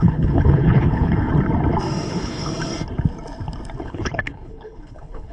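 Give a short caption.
Scuba diver breathing underwater through an Atomic regulator.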